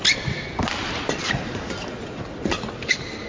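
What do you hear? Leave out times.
A badminton rally.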